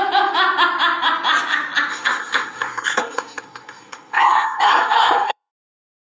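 A woman laughing hard in quick bursts that tail off, then breaking into two longer, high-pitched shrieks of laughter.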